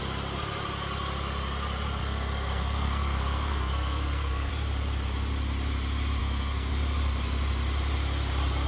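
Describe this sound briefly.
Triumph Sprint GT 1050's three-cylinder engine idling steadily.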